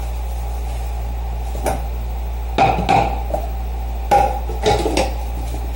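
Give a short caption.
Metal cooking pots and pans clanking against each other as they are set down and stacked.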